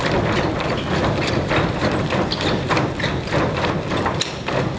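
Dense patter of many dancers' sneakers landing and scuffing on a stage floor as a large group jumps and hops together: several irregular thuds a second over a low rumble.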